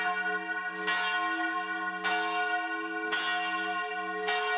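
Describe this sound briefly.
Church bells pealing continuously.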